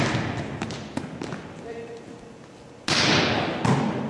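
Volleyball impacts echoing in a gym during a defensive drill: the ball played by a defender at the start, then about three seconds in a loud slap of a ball being hit, followed under a second later by the softer contact of the defender playing it.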